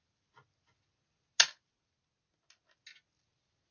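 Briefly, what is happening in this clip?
Small objects being handled: several faint taps and clicks.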